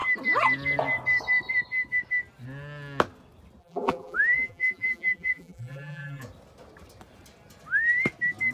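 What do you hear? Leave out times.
Zwartbles sheep and lambs bleating repeatedly: deep ewe calls and a higher call that rises.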